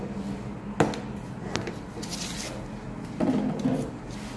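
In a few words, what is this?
ink tank caps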